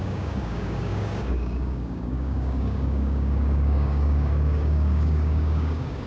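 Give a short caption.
Road traffic: cars and other vehicles driving past.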